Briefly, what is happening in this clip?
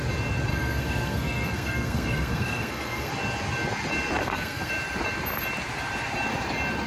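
Railroad grade-crossing warning bell ringing steadily as a high, even tone, over low wind rumble on the microphone. A freight train approaches in the distance.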